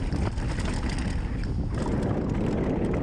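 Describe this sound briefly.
Mountain bike descending a dirt forest trail: continuous wind rush over the microphone and the rumble and rattle of the tyres and bike over dirt and bumps, with occasional knocks.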